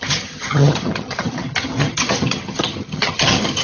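Gift wrapping being handled by hand: a run of faint, short paper crinkles and rustles as a gift bag and its paper are pulled open.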